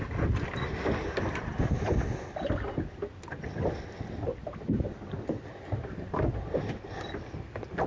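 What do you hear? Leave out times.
Small boat at sea.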